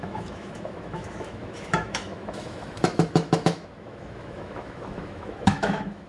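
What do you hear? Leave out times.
Cookware clatter as browned ground beef is scraped and knocked out of a nonstick skillet into a saucepan.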